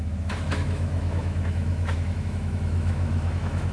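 Engine of a small compactor running steadily, a low hum with a slight regular pulse. A few light clicks sound over it, one about half a second in and one about two seconds in.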